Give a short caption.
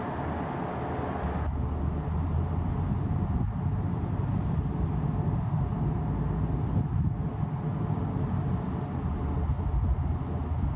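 Anchor-handling work boat's engine and crane machinery running with a steady low rumble.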